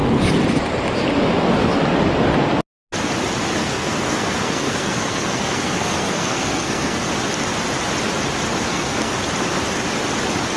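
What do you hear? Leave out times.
Fast-flowing mountain river rushing over rocky rapids: a steady, even rush of white water.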